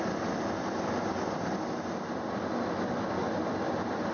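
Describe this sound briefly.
Embraer 195's GE CF34-10E5 turbofan engines running at idle: a loud, steady rumble and whine.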